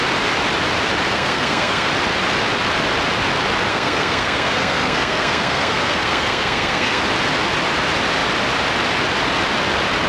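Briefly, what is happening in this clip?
Steady, loud wind rushing over the microphone of a camera mounted on a tandem hang glider in flight.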